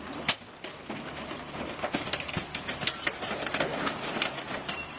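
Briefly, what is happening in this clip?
Mobile car crusher's engine and hydraulics running steadily while the press plate comes down on a car, its body crunching with many sharp cracks and snaps as it is flattened.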